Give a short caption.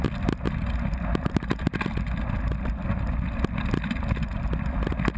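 Mountain bike coasting fast down a gravel forest road: a steady, loud rumble of wind and tyre noise, broken by many small knocks as the bike jolts over stones and bumps.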